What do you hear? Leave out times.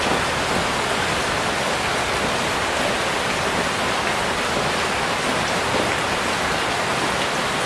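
Medium rain falling steadily: an even hiss of many drops.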